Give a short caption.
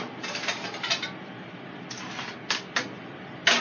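Metal cookware clattering: a string of irregular clanks and knocks.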